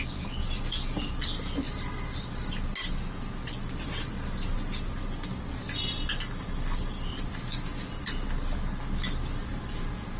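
People eating rice and curry with their hands: fingers mixing rice on plates, with many small wet clicks and smacks of chewing. One sharp clink, the loudest sound, comes a little under three seconds in.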